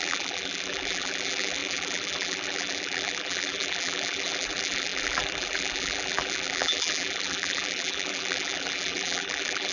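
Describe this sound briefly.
Steady rush of a flowing stream.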